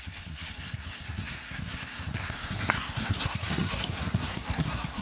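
Hoofbeats of three racehorses galloping on an all-weather gallop track, a rapid, jumbled drumming that grows louder as they come past close by, loudest about four seconds in.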